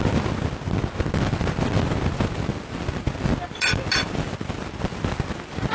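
A table knife cutting through food and tapping and scraping on a ceramic plate: a quick run of small clicks and knocks, with two sharp clinks about three and a half seconds in.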